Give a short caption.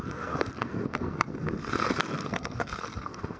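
Rushing water and wind on the microphone of a camera sliding fast down a wide water slide.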